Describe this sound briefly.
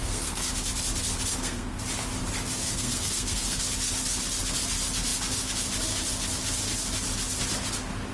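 Fingertips scratching and rubbing through long hair against the scalp in a head massage: a rapid, fine scratchy rustle that stops briefly a few times.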